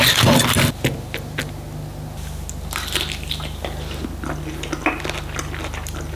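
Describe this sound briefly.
Knife sawing through the crisp breaded crust of a whole deep-fried chicken.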